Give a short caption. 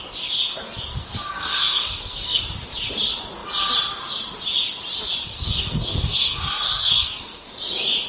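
Small birds chirping continuously in a dense, rapid chatter.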